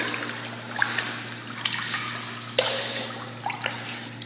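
Pool water splashing and trickling as a pit bull puppy paddles, over a steady low hum, with a sharp knock about three seconds in.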